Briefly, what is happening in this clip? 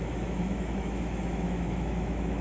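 Steady low drone of offshore drilling rig machinery, running without change.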